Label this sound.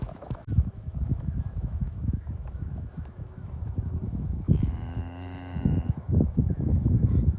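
horse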